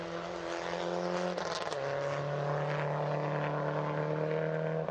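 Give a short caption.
A racing vehicle's engine working hard up a hill climb, its pitch repeatedly rising and dropping with throttle and gear changes.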